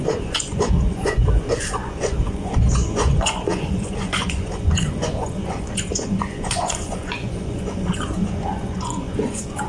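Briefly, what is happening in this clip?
A person chewing a mouthful of rice and prawn curry, eaten by hand, with many short wet mouth clicks spread irregularly throughout.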